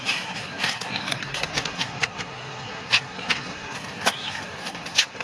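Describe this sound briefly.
Irregular metallic clicks and clinks of a socket wrench working the bolts of a diesel engine's back cover, over a steady engine hum in the background.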